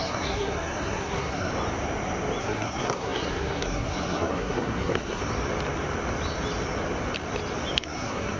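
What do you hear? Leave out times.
Outdoor ambience: background noise with a steady high-pitched hum and a few faint short bird calls.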